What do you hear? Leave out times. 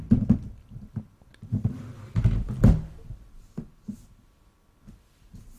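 Handling noise: a quick run of knocks and thumps.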